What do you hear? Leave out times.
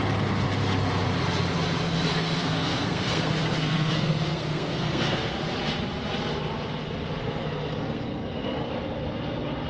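A C-17 Globemaster III's four turbofan jet engines and a C-47 Skytrain's twin radial piston engines flying past together in a low formation flyby.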